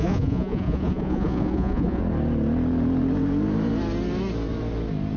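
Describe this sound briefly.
KTM 250 SX two-stroke motocross bike's engine heard onboard, revving up and falling back over and over as it accelerates, shifts and slows through the corners of the track.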